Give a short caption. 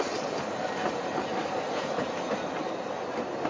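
Open passenger cars of a narrow-gauge train rolling past close by, their wheels clicking steadily over the rail joints with a continuous rumble.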